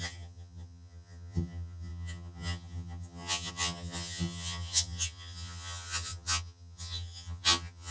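Protective plastic film being peeled off a clear acrylic disc, giving an irregular run of sharp crackles and ticks that comes thicker from about three and a half seconds in, with soft handling rubs underneath.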